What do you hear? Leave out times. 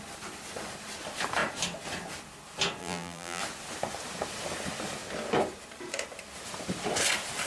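Irregular clanks, knocks and scrapes of hands and clothing against the steel bars of a cave gate, with rustling in between.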